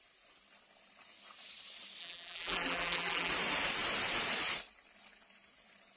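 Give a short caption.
Batter fritter sizzling as it deep-fries in hot oil, broken by two loud blasts of pressure-cooker whistle.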